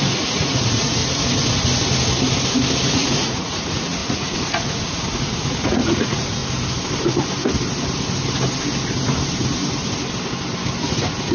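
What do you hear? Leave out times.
Kitchen tap running into a stainless steel sink while it is washed.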